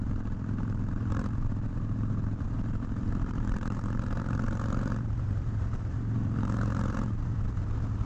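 Cruiser motorcycle's engine running steadily while riding at a constant cruising speed, with no change in pitch.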